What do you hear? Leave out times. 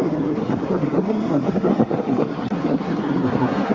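Steady wind and road noise of a moving car.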